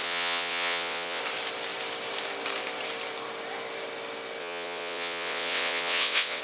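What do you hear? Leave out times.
Scattered knocks and clatter of knives and tools being handled on a fish-cutting table, over a steady hum.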